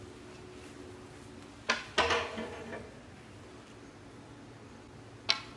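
Snooker balls struck by the cue and clicking against each other: two sharp clicks about two seconds in, followed by a short rattle of further clicks, and another pair of sharp clicks near the end.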